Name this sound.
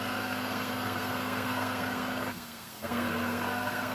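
truck engine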